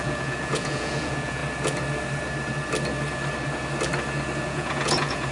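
Small vintage lathe running steadily with a low pulsing hum, and a light tick about once a second.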